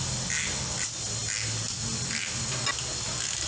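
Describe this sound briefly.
Torx bolts being undone and lifted off a transmission's center differential casing: scattered sharp metal clicks and short rattles from the driver, bolts and casing, over a steady low hum.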